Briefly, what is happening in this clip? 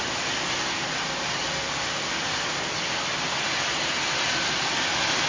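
Battery-recycling plant machinery running.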